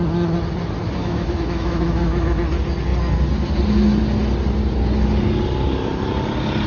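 Yellow jacket wasps buzzing with their wings: a low, wavering hum that rises slightly in pitch and is loudest about halfway through.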